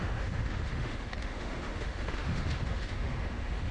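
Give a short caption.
Wind rushing over an action camera's microphone on a fast mountain-bike descent, a steady heavy rumble. Over it come the tyres on dirt singletrack and the bike's sharp rattles and clicks over rocks and bumps.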